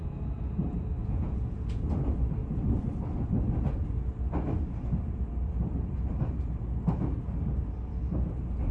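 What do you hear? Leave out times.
Passenger train heard from inside the carriage: the steady low rumble of wheels and running gear on the track.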